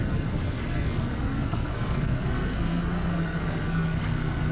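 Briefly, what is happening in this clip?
Car engine idling steadily, a low even rumble, with indistinct voices over it.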